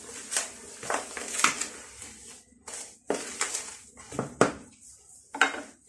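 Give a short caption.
A bare hand mixing dry ingredients (flour with baking powder) in a large plastic bowl: irregular scratchy rubbing and scraping strokes, with short pauses between them.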